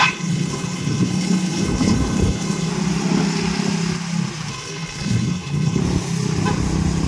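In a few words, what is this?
vehicle horn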